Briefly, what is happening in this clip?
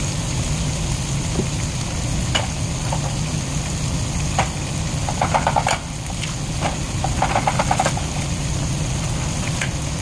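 Sliced sausage frying in a nonstick skillet with a steady low sizzle.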